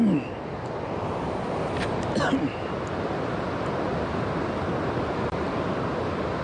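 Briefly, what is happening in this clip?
Steady rush of a river flowing over rocks.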